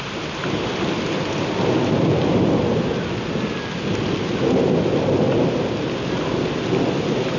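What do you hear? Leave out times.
Heavy rain falling steadily with rolling thunder. The rumbles swell and fade several times.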